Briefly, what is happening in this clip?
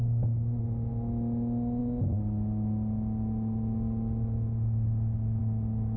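Yamaha MT-09's inline three-cylinder engine running steadily under way, its pitch creeping slowly upward.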